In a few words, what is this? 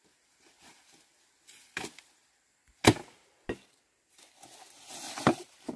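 chopping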